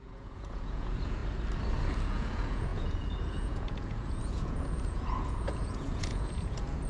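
Outdoor street ambience fading in from silence: a steady low rumble of road traffic, with small birds chirping repeatedly high above it.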